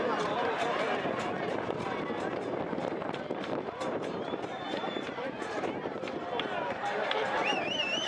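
Many people's voices talking and shouting over one another outdoors, none clear enough to make out, with a few sharp claps or knocks. Shortly before the end a high whistle-like tone sets in, wavering up and down a few times a second.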